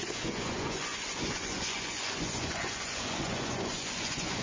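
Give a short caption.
Multi-station pneumatic sealing-strip forming line running: a steady, loud, mostly high hiss of machine noise with a dense run of small clicks and clatter, never pausing.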